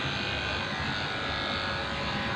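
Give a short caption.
Electric dog grooming clippers switched on and running with a steady hum while shaving down a Shih Tzu's coat.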